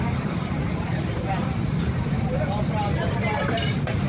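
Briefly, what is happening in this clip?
Background voices of people talking over a steady low rumble of street traffic.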